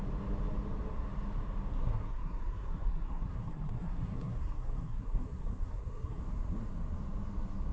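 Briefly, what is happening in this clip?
Vehicle engine and road noise from inside a moving vehicle.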